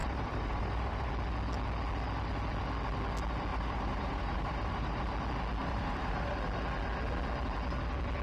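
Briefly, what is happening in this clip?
Heavy diesel engine running steadily close by, a loud constant low rumble with a faint higher hum.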